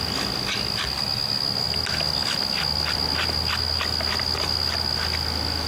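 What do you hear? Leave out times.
Screwdriver working the screws of an Echo PAS 260's air cleaner housing.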